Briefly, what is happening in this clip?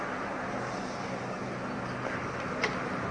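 Steady low hum and hiss of a locomotive at rest, with a few short sharp knocks.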